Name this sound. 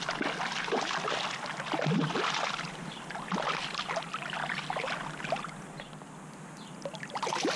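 fish splashing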